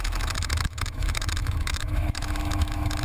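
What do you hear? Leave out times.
Exhaust note of a MINI Cooper R56 through its John Cooper Works exhaust, taken close to the twin tailpipes while driving: a deep steady drone under heavy wind rush.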